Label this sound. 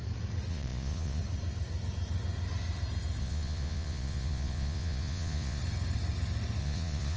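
locomotive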